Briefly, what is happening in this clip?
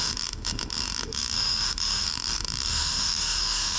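Twin 300 hp outboard motors running at trolling speed: a steady low hum with a steady hiss over it.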